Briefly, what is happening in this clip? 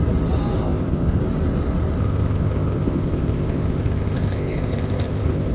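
Helicopter cabin noise in flight: the engine and rotor drone steadily and loudly, heard from inside the cabin.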